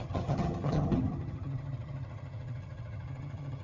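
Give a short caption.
Autocar WX front-loader garbage truck's engine idling steadily. Bulky household items are thrown into a steel front-load bin.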